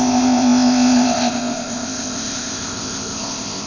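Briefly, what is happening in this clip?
Turbocharged diesel pickup engines at full throttle pulling a sled, with a high whine held over the engine.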